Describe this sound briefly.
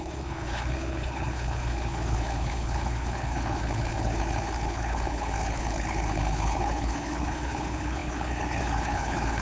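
New Holland 80-66S tractor's four-cylinder diesel engine running steadily under load as it pulls a subsoiler through the field. The sound grows louder as the tractor comes close.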